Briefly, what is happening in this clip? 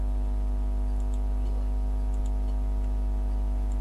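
Steady low hum of a running engine held at one speed.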